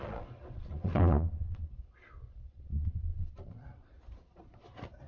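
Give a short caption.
Hammer blows nailing wooden roof sheathing boards, coming in irregular bursts of strikes.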